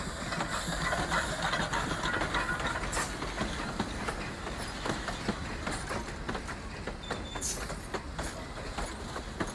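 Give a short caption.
Vulcan Iron Works 0-6-0 saddle-tank steam locomotive approaching and passing.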